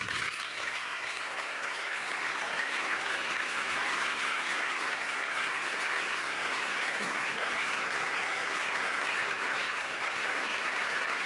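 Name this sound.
applause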